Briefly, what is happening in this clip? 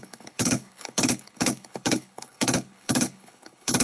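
Wood being struck with a tool: a few scattered knocks and two short flurries of blows.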